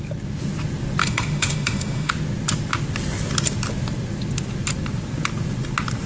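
Irregular light clicks and taps of hands handling small screwdrivers, screws and the plastic can-opener housing during assembly, a few a second.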